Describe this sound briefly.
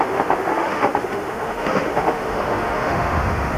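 Class 165 Turbo diesel multiple unit passing close at speed.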